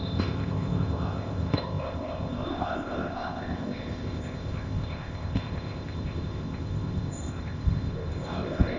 columbiadamm: fußballplatz - the city, the country & me: football ground
Berlin, Germany, 13 December 2009